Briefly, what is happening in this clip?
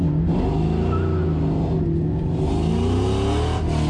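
Inside the cabin of an SN95 Ford Mustang drift car on a drift run: the engine revving up and down again and again, with the tires skidding and squealing.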